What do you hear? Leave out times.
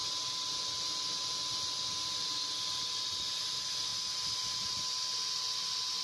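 Electric HVLP paint sprayer running continuously: the turbine's steady high whine and the hiss of air and spray from the gun. It is spraying warm water into a stainless steel sink until the tank runs empty.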